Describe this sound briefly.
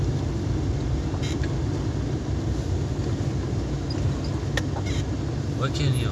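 Steady low rumble of a vehicle's engine and tyres heard from inside the cabin while driving on a rough, wet road, with a few sharp clicks and knocks as it goes.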